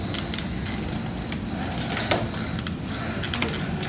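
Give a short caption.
A front-wheeled walker and slow steps on a hard corridor floor: irregular light clicks and taps over a low steady hum.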